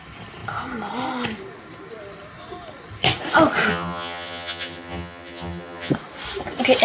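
Cardboard toy box being handled and turned on a wooden floor, with one sharp knock a little under three and a half seconds in and a run of clicks and rustles near the end. A quiet voice murmurs in between.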